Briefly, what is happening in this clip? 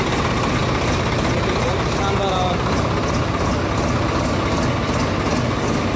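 A diesel engine idling steadily, with faint voices in the background.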